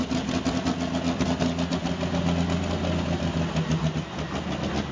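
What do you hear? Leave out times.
Diesel tractor engine running loud and hard during a tractor pull.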